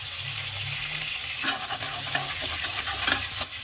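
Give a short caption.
Sliced onions and cumin seeds frying in hot oil in a metal kadai, sizzling, while a long metal spatula stirs them and scrapes and clicks against the pan.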